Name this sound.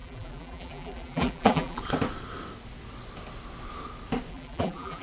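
computer clicks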